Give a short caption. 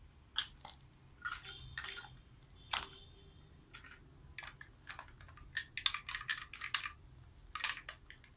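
Plastic toy play-food pieces being cut apart with a toy knife and handled: scattered sharp clicks and clatters.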